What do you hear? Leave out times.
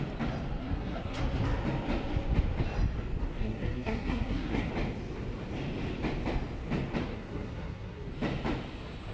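Seibu 101-series electric train, yellow set 263F towing red set 253F, rolling past under a station roof. Its wheels give a steady rumble with irregular clacks and clunks over the rail joints.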